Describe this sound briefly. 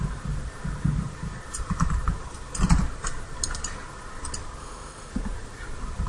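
Scattered, irregular clicks of a computer keyboard and mouse, with soft low thumps between them.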